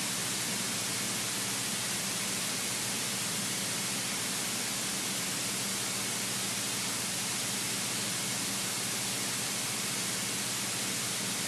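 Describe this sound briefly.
Steady hiss of a light aircraft's cockpit intercom audio during an approach, strongest in the highs, with a faint steady low engine hum underneath.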